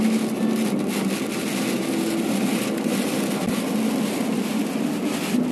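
Car driving along a road: steady tyre and wind noise heard from inside the car, with a low hum coming and going.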